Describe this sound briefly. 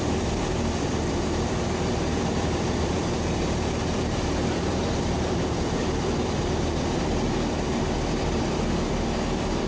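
Class 66 diesel freight locomotive running steadily, a low even engine hum with rumble that holds the same pitch and level throughout.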